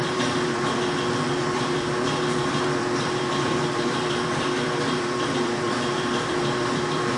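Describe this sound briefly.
Diesel locomotive running steadily: a constant drone with a fixed whine and no change in level.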